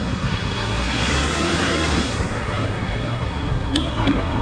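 Motorcycle engine running at low road speed, its note getting a little stronger about a second in as the bike pulls through a turn, with a rush of wind and road noise. A brief sharp click about four seconds in.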